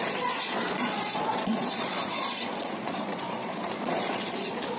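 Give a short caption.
Handfuls of ghee-roasted vermicelli (sewai) dropped into hot sugar syrup, the syrup sizzling in several separate bursts of hissing as the strands go in.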